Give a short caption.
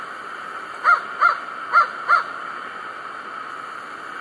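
Crow cawing.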